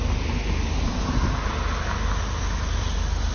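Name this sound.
car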